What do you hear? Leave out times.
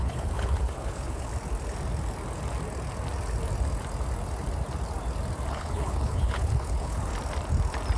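Steady low rumble of wind on the microphone, mixed with tyre noise from a bicycle rolling along a tarmac path.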